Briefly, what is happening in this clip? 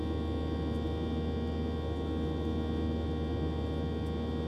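Boeing 737-800's CFM56-7B turbofan engine and airflow heard inside the cabin during the climb after takeoff: a steady loud roar with several steady whining tones.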